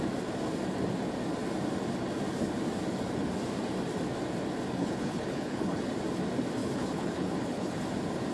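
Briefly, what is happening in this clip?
Steady road noise heard inside a moving car: tyres running on wet tarmac under a low engine drone.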